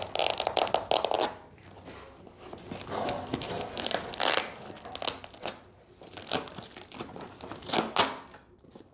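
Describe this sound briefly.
Plastic and packing tape being peeled and torn off a cardboard shipping box, with crinkling and rustling as the parcel is handled. The sounds come in irregular short rips and scrapes.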